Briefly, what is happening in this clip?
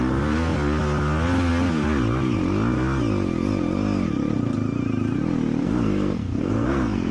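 Dirt bike engine revving up and down again and again as the throttle is worked on a rough trail.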